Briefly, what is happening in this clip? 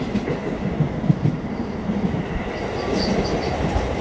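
A train in motion, heard from inside the carriage: a steady running rumble with many quick clacks of the wheels over rail joints.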